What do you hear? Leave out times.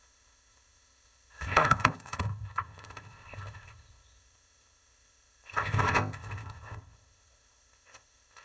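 A North Island robin bathing in a shallow metal water trough close to the camera.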